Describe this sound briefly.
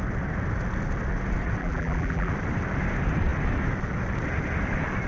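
Loud, steady rush of wind over the onboard camera's microphone on an FMS 1280 radio-controlled trainer plane in flight, mixed with the plane's electric motor and propeller.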